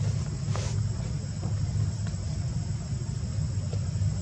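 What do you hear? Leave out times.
Steady high-pitched drone of insects in the forest, over a constant low rumble, with a few faint clicks.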